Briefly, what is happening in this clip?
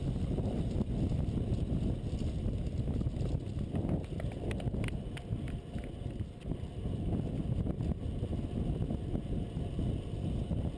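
Steady, muffled rumble of wind buffeting an action camera's microphone, mixed with road and drivetrain noise from a fixed-gear bicycle ridden at racing speed.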